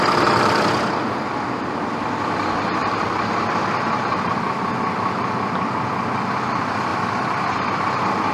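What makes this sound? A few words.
vehicle engine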